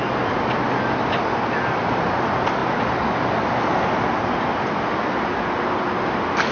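Steady hiss of city traffic noise, with two short clicks near the end.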